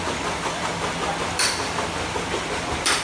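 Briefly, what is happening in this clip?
Steady noisy ambience of a cattle shed.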